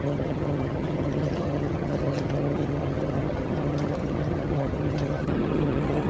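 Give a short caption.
Steady low rumble of an Airbus A320-200's cabin noise, engines and airflow heard from a seat inside the cabin, loud and even.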